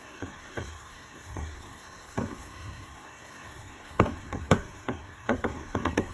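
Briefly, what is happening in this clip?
Swiss chard sizzling in a frying pan as it is stir-fried, with scattered clicks and scrapes of a wooden spatula against the pan.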